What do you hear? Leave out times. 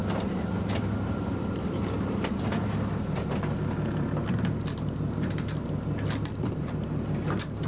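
John Deere 6068 six-cylinder marine diesel running as a steady, quiet low hum, heard from inside the barge's cabin. A few sharp clicks and creaks sit on top.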